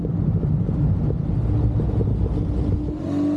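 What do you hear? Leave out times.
1966 MGB's four-cylinder engine running under way, its note climbing as it accelerates.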